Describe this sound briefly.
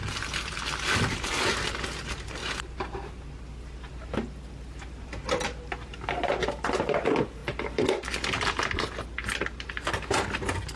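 Chef's knife chopping vegetables (onion and zucchini) on a wooden cutting board.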